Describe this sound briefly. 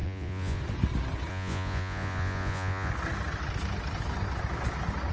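Tractor engine running steadily, driving the pump of a tractor-mounted sprayer.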